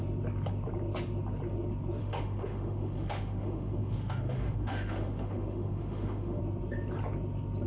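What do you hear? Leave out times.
A person drinking water: faint wet clicks and swallowing sounds scattered over a steady low hum.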